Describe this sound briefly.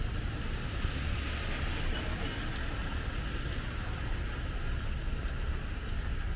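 Road traffic on a rain-soaked street: a steady rumble of cars and motorbikes with tyre hiss on wet asphalt.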